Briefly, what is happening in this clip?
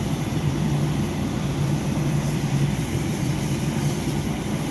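A vehicle engine running steadily with an even low drone.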